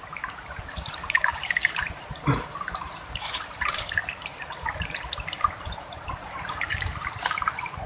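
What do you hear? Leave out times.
Shallow stream trickling and babbling over tree roots and stones, with a steady high-pitched tone running above it.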